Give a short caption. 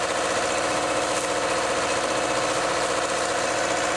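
Instaprime self-priming pump running steadily while its suction hose draws water and air from a shallow puddle at very low flow.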